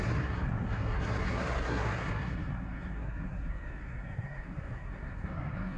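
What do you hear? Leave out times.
Triumph Street Twin's 900 cc parallel-twin engine being ridden.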